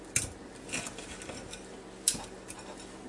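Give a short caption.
A table knife and fork clinking and scraping against a china plate while cutting a flour-breaded air-fried pork chop. The sound comes as scattered short, sharp clicks and scrapes.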